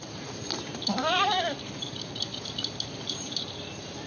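A goat bleating once: a single short, wavering call about a second in.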